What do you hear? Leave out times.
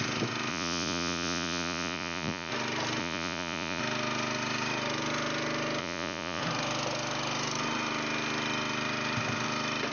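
Gas log splitter's small Briggs & Stratton engine running steadily, its note shifting a few times as the hydraulic ram works, with occasional sharp cracks of wood splitting.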